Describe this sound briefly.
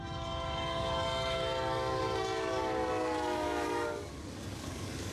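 Norfolk Southern freight locomotive's air horn sounding a multi-note chord for a grade crossing.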